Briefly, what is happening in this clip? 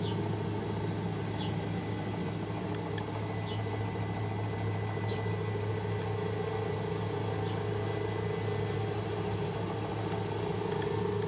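Helicopter engine and rotors droning steadily, heard inside the cabin in flight: a constant deep hum with a fainter higher tone above it, and a few faint clicks.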